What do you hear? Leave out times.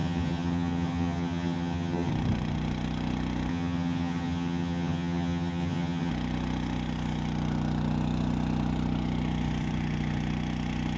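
A small engine running steadily at an even speed, an unchanging low hum.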